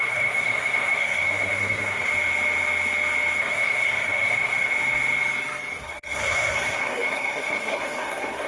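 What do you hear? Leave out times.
Small DC motor of a homemade mini aquarium pump running with a steady high-pitched whine, over water splashing from the outlet tube into a glass tank.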